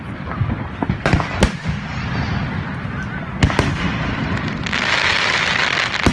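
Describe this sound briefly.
Aerial firework shells bursting: about six sharp bangs, mostly in close pairs, over a low rumble.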